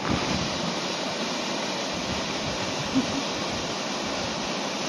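Small waterfalls on a rocky mountain burn, with water rushing steadily over the rock steps.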